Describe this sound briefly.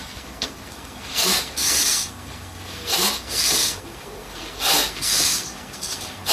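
A man breathing hard through an elevation training mask (Training Mask 2.0) while exercising.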